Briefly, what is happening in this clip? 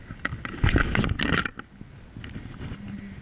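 Rustling jacket sleeve and handling knocks on a chest-mounted camera as a spinning reel is wound in, coming in several louder bursts of scraping and clicks.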